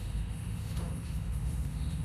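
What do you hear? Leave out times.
Steady low hum of outdoor background noise.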